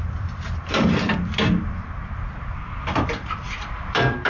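Sharp metal clunks and clicks in three short groups, from hand tools and car body parts being handled while bolting up the front-end structure, over a low steady hum.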